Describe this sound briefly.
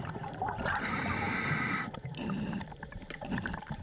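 Underwater sound from a camera on a spearfishing dive: water swishing and bubbling against the housing, with scattered small clicks and knocks.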